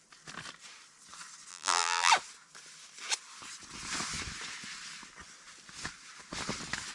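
A zipper pulled once in a quick stroke about two seconds in, then clothing rustling and soft bumps as a jacket is taken off.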